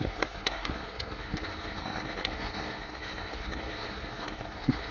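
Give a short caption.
A harness-racing sulky rolling behind a trotting horse, with wind on the microphone.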